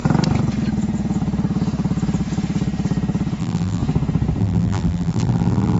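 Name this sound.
engine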